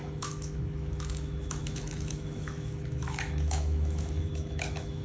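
Thin plastic water bottle crackling and crinkling as it is handled: a scatter of sharp clicks and crunches, in clusters around one and a half and three and a half seconds in.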